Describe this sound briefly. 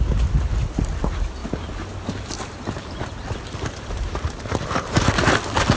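Hoofbeats of a Tennessee Walking Horse, a scatter of dull knocks.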